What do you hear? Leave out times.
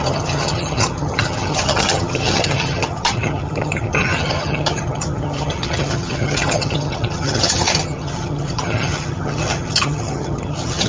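Scattered crinkling and rustling of a fast-food burger's paper wrapper being handled, with soft chewing, over a steady low hum.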